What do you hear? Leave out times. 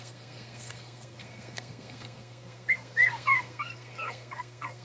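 Chinese Crested puppies, almost three weeks old, squeaking and whimpering as they wrestle.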